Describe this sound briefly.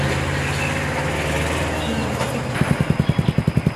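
A steady low hum.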